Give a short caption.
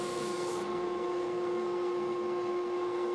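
Wood lathe running with a steady whine, and the hiss of a steel tool cutting a spinning wooden handle blank.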